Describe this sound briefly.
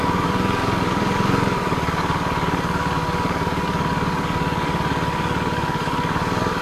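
Motorcycle engine running at low, fairly steady speed while riding a rough dirt track.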